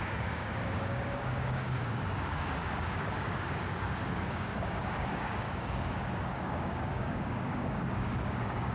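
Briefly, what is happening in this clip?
Outdoor street traffic: a steady low rumble of passing vehicles.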